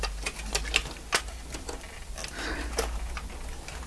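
Scattered light clicks and taps of hard plastic parts as the pieces of a large transforming robot combiner figure are handled and tabbed together.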